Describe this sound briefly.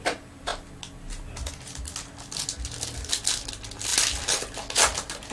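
Foil wrapper of a Panini Spectra football card pack being torn open and crinkled by hand: faint, irregular crackles and rips.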